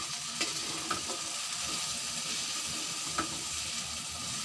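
Okra sabzi frying in a metal kadhai, sizzling steadily, while a spatula stirs it, with a few clicks of the spatula against the pan.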